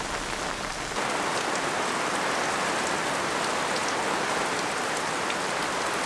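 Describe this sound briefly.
Heavy downpour.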